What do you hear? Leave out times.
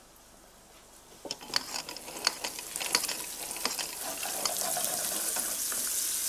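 Floured fish frying in hot oil in a pan.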